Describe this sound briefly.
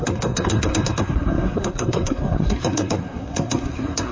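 Hand hammer striking a steel drift held against a wheel hub: runs of sharp metallic knocks in quick succession over a low rumble.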